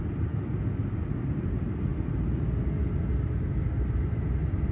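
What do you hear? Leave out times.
Boeing 757-200 engines at low thrust while the airliner taxis, heard from a window seat inside the cabin over the wing.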